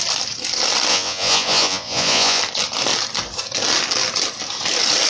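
Thin butter-paper wrapping crinkling and rustling as hands untwist and peel it open from around a chilled cake roll, in irregular crackles that are loudest near the end.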